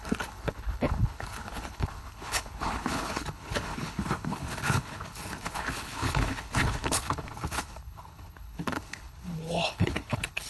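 Cardboard box and laptop being handled: cardboard flaps rustling and scraping, with scattered knocks and taps as the laptop is lifted out and set on the box, the sharpest knock about five and a half seconds in.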